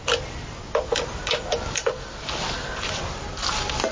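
Small, irregular metallic clicks from a lawn mower carburetor's choke linkage being worked by hand, about seven in the first two seconds. A soft rustle follows, then one sharper click near the end.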